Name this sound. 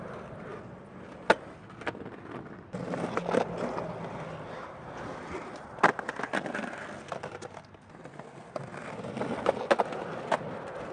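skateboard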